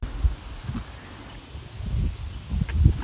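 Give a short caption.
A steady high-pitched chorus of insects.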